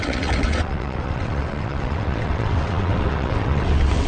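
Steady low rumble of passing road traffic, with no sharp events.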